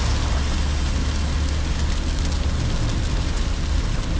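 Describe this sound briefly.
VW Kombi camper van driving on a wet highway, heard from inside the cab: a steady low engine and road rumble with tyre hiss from the wet road.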